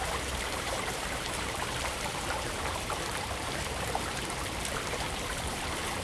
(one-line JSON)
{"title": "吉安溪, Ji'an Township - Stream", "date": "2014-09-29 08:47:00", "description": "Stream, Drainage channel, Traffic Sound\nZoom H2n MS+XY", "latitude": "23.98", "longitude": "121.59", "altitude": "24", "timezone": "Asia/Taipei"}